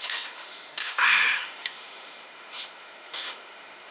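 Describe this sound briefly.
A metal spoon and chopsticks clinking and scraping on ceramic plates and bowls as braised chicken is served. Scattered short clicks and scrapes.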